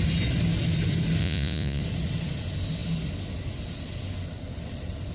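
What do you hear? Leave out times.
Intermodal container freight train rolling past and receding. The low rumble of its wheels on the rails fades steadily away.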